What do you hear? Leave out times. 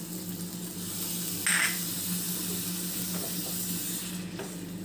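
Tomatoes sizzling in a non-stick pan as a little water is poured in.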